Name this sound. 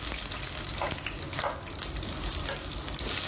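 frying food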